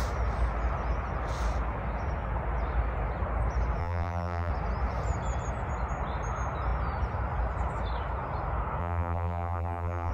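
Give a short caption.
Small birds chirping now and then over a steady rushing outdoor background with a low rumble.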